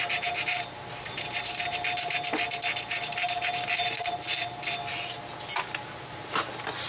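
Finishing sandpaper rubbed quickly back and forth on a picture tube's thin copper lead wires, scouring off black oxidation to get them bright. The rapid scratchy strokes are strongest at first, then lighter, with a few light ticks near the end.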